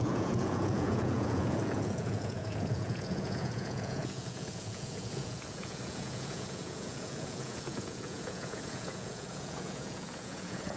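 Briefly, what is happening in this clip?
Live-steam Gauge 1 BR 86 tank locomotives running double-headed with a freight train: steam hissing over the running noise of the locomotives and the wagons' wheels on the track. The hiss swells and fades at times.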